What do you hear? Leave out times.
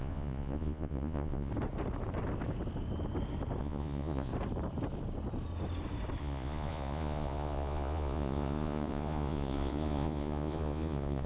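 Heavy tow truck driving, its engine and road noise steady and loud with wind on the microphone. A faint high whine rises and falls in pitch several times.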